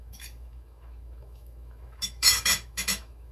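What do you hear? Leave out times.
Metal spoon and fork clinking and scraping on a plate: a couple of light clicks.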